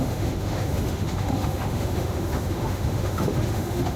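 Amusement-park toy train running along its track: a steady low rumble with faint, irregular clicks of the wheels on the rails.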